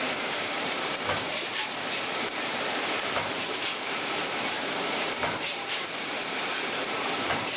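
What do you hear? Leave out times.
Press scrap conveyor running.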